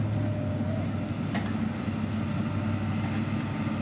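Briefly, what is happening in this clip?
Early Ford Bronco mud-bog truck's engine pulling steadily under load through mud.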